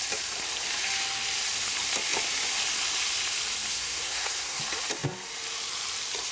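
Food frying in hot oil, a steady sizzle, with a brief knock about five seconds in.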